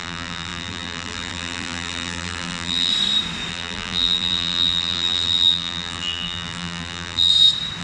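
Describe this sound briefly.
Steady low rumble of city traffic. A thin high-pitched whine runs through much of it.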